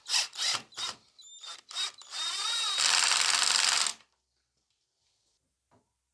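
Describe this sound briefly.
Power drill run in several short trigger bursts.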